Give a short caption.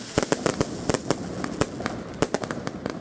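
Fireworks and firecrackers going off without pause.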